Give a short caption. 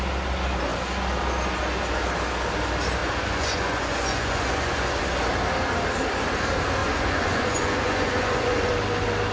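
Small crawler bulldozer's diesel engine running steadily as it pushes dirt fill, its note shifting a few times under the changing load.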